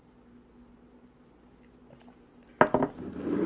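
A person drinking soda from a glass in a quiet room with a faint steady hum; about two and a half seconds in, a sudden sharp knock, followed by a breathy voiced exhale.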